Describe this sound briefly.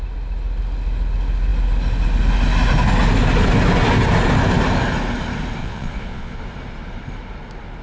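2M62 twin-section diesel locomotive approaching and passing close by, its two-stroke V12 diesel engines running and its wheels running on the rails.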